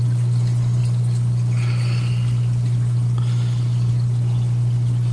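Running saltwater reef aquarium: water trickling and splashing steadily over a constant low hum from the tank's equipment.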